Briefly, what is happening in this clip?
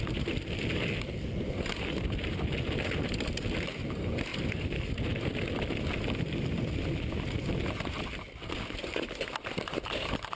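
Downhill mountain bike ridden fast, heard from a helmet camera.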